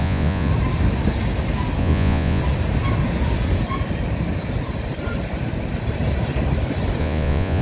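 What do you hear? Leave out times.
Freight train of tank cars rolling past.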